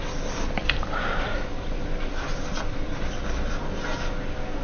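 Marker pen writing on a whiteboard: a run of short scratchy strokes as letters are written out.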